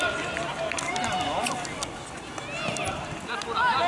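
Indistinct voices calling and shouting across a soccer pitch during play, with a few sharp clicks about one and one and a half seconds in.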